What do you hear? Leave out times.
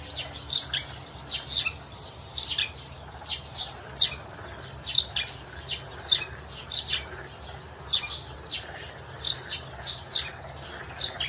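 Small birds chirping.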